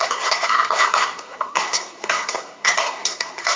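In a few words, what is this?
spatula stirring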